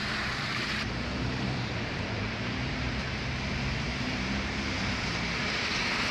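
Traffic on a rain-flooded street: a steady hiss of rain and tyres through standing water over a low engine hum. Near the end the hiss swells as an oncoming car passes close.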